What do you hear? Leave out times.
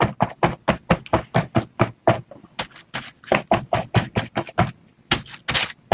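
A sponge dabbed rapidly onto a paper journal page, pouncing on paint.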